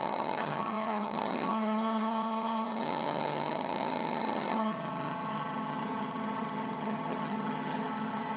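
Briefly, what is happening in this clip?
Hydraulic pump and motor of a plastic injection moulding machine running with a steady whine.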